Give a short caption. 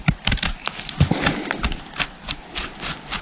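Knife blade scraping and trimming dirt and forest litter off the base of a mushroom stem: a run of quick, irregular clicks and short scrapes close to the microphone.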